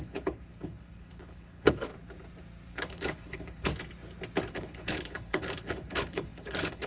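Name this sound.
ratchet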